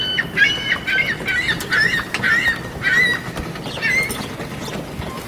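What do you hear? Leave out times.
Birds calling.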